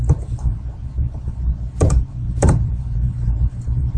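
A few computer keystrokes, the two loudest about 2 and 2.5 seconds in, over a steady low hum.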